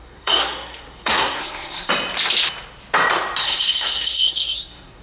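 Glasses smashing one after another, about five crashes in quick succession, the last ones trailing off in high tinkling and ringing shards.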